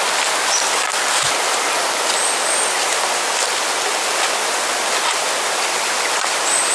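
Cord being pulled and wrapped tight around two crossed wooden poles, making a few separate sharp clicks: two close together about half a second in and two more near the end, over a faint hiss.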